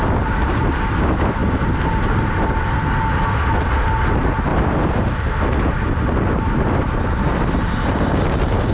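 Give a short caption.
Wind rushing over a bike-mounted camera's microphone at racing speed, mixed with road-bike tyre noise on asphalt, with a thin steady tone over it.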